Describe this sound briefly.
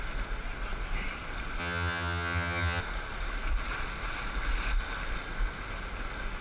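Rushing whitewater around an inflatable raft floating down a rocky river, a steady hiss of moving water with a low, uneven rumble underneath.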